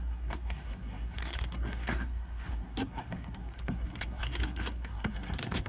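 Plastic pry tool working along a BMW F32 dashboard trim strip: irregular clicks and small snaps as the trim is levered away from its clips.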